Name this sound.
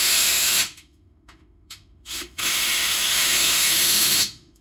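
cordless drill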